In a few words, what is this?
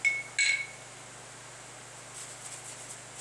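brush on metal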